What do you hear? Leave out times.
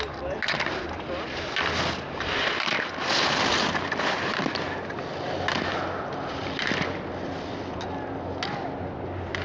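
Slalom skis scraping and carving on hard, icy snow.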